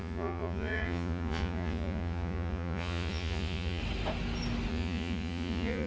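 Bus interior noise: a steady engine rumble with a constant low hum. The noise grows fuller about three seconds in.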